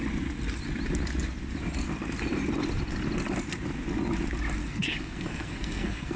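Footsteps walking on grass, with wind rumbling on the phone's microphone and a brief sharp sound about four and a half seconds in.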